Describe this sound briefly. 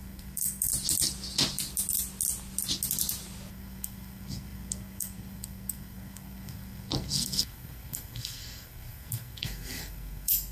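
Small neodymium magnetic balls clicking sharply as clusters snap together in the hands.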